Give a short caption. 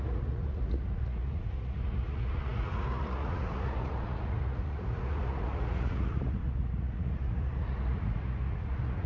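Steady low wind rumble on the microphone of a camera riding on a moving bicycle.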